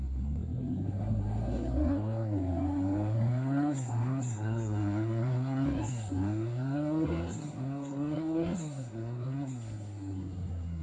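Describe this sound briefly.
Daihatsu Feroza's four-cylinder engine revving in repeated surges as it works its way up a rutted dirt trail.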